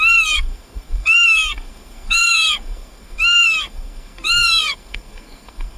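Goshawk calling: five high, wailing calls about a second apart, each rising and then falling in pitch.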